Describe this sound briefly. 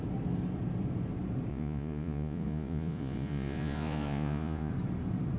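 Steady engine and road noise heard inside a small car's cabin as it drives along.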